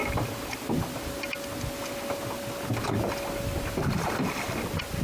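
Rowing a small flat-bottomed boat: the oars knock and click in their oarlocks with each stroke, a scattering of short knocks over light water noise.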